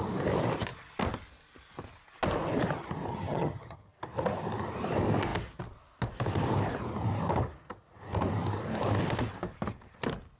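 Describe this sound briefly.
Skateboard wheels rolling on a wooden mini ramp, rising and fading with each pass back and forth, broken by sharp clacks of the board and trucks striking the ramp.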